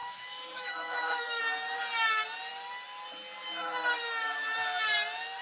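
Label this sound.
belt sander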